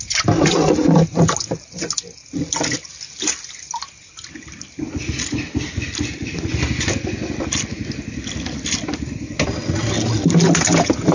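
Water splashing and dripping in a boat's live-bait well as a hand scoop net is dipped in and lifted out among live shrimp. There are scattered drips and small splashes, then a steadier sloshing wash, and a louder burst of splashing about ten and a half seconds in.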